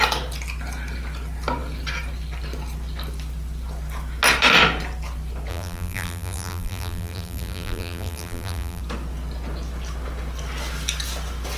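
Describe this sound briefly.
Utensils and food clattering on wooden serving trays during a meal.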